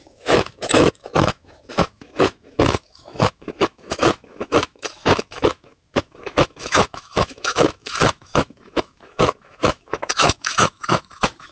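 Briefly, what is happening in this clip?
Crushed white ice being bitten and chewed.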